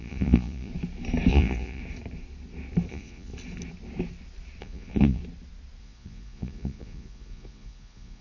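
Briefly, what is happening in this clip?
A person walking through dry gorse and bracken.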